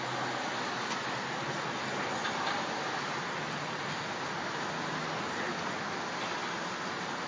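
Steady street traffic noise, with a faint hum of passing vehicle engines.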